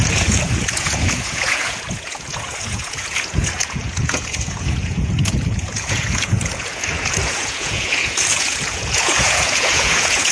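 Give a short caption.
Wind buffeting the microphone over the hiss of water lapping, with a few brief sharp knocks.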